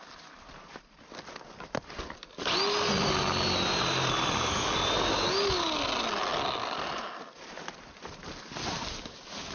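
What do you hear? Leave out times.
Electric motor of a cordless, battery-powered yard cutting tool running at full speed with a steady whine.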